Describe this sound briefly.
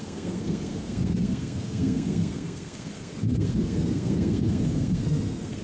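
Thunderstorm: steady rain hiss under continual low rolling thunder.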